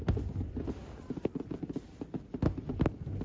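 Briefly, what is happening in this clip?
Aerial fireworks shells bursting one after another, a dense run of sharp bangs and cracks.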